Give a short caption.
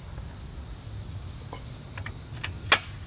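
Camping gear being handled: a few sharp clicks and knocks.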